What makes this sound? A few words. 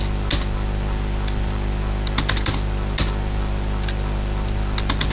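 keyboard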